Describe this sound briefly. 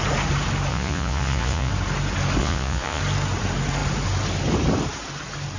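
50 hp Yamaha outboard motor running steadily at low speed, a low hum under the wash of the boat's wake and wind on the microphone.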